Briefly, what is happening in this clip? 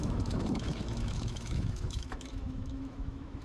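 Mountain bike being ridden over grass and concrete paving: steady tyre rumble with scattered knocks and rattles over bumps, and wind buffeting the microphone.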